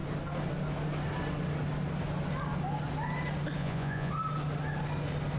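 A steady, loud low hum, like machinery or building ventilation, running unchanged, with a few faint distant voices over it.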